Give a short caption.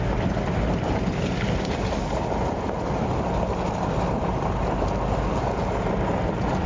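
Steady rumble of a vehicle on the move, road and engine noise heard from inside the cabin, mixed with wind noise on the microphone.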